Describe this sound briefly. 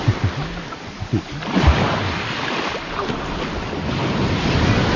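Small waves breaking and washing up a pebble beach, surging in and draining back through the shallows.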